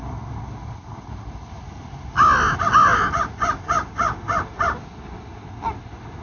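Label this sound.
bird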